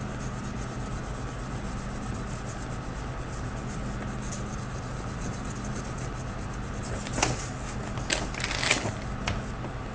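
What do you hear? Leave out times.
Pen rubbing and scratching faintly on paper as lines are drawn, over a steady electrical hum.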